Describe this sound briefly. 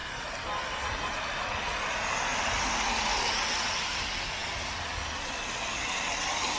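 City traffic on a wet road.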